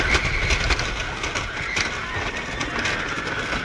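Roller coaster train running along its track, heard from on board: the wheels clack and rattle with a wavering high whine over a constant low noise.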